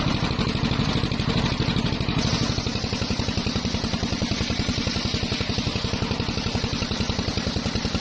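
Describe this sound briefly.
Engine-driven homemade circular saw bench ripping a wooden plank lengthwise: the engine runs with a fast, even beat under the rasp of the blade in the wood.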